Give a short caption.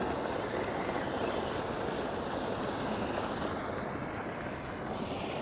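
Steady rush of water gushing from a large culvert pipe and splashing into the spillway pond.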